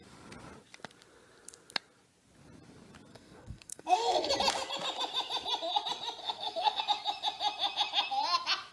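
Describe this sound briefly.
A baby laughing hysterically.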